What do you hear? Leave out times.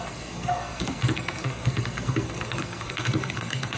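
Typing on a Vissles V84 wireless mechanical keyboard.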